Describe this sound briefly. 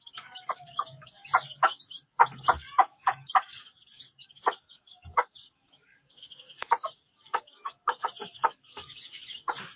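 Aseel hens clucking softly over their newly hatched chicks while the chicks chirp almost without pause, in many short notes through the whole stretch.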